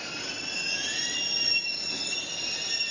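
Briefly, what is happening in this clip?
Freight train of tank wagons rolling slowly through the station tracks on a shunting move, its wheels squealing in several high, wavering tones over a low rumble. The sound fades gradually as the train draws away.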